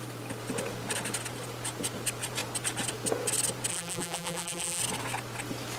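Felt-tip marker scratching across colouring-book paper in quick, short back-and-forth strokes as a page is coloured in. The sound is faint, with a steady low hum underneath.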